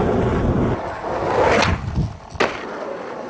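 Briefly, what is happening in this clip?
Skateboard wheels rolling.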